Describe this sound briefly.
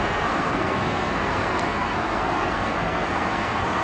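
Jet engines of a Boeing 737-800 airliner running on the ground, a steady, even rush of engine noise with no change in level.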